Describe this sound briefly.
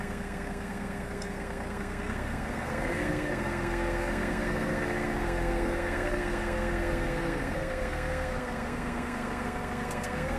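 Komatsu WA40 mini wheel loader's diesel engine running steadily.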